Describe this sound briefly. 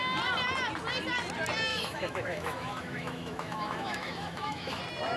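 Several overlapping voices chattering and calling out from around a softball field, with a couple of short sharp knocks.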